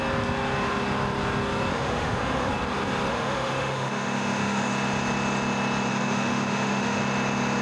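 Steady drone of aircraft gas-turbine machinery running on the flight line, holding several fixed tones; the mix of tones changes about three and a half seconds in.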